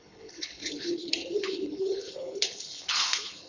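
Scissors snipping through newspaper, with paper rustling and a louder crunch of paper about three seconds in. Beneath it, a pigeon cooing low for a second or two.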